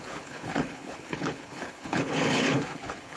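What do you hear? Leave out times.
Open wood fire crackling with a few sharp pops.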